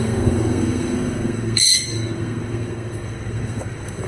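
Two short, high chirps from a bird, about two seconds apart, the second one loud, over a steady low hum.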